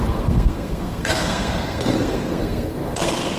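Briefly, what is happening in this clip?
Badminton rally.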